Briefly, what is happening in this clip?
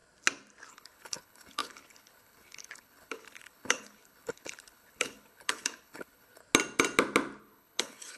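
Metal utensil mashing potatoes in a stainless steel saucepan: irregular clinks and scrapes of metal against the pot.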